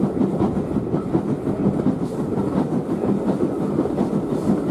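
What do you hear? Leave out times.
Heritage railway carriage running along the line, heard from on board: a steady rumble of wheels on the rails, with a few faint clicks.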